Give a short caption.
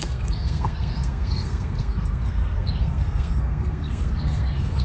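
Small birds chirping in short, scattered calls over a steady low rumble.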